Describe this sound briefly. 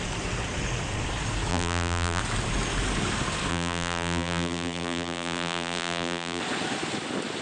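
Car cabin noise while driving on a forest road: a low engine hum under steady rushing road and wind noise.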